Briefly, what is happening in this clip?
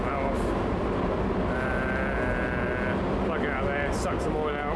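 Loud, steady machinery noise with a constant low hum from refrigeration plant running nearby. Faint voices and other brief sounds come and go over it.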